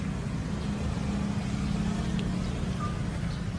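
Motorbike and scooter engines running in the street, a dense low drone with a steadier engine hum in the middle.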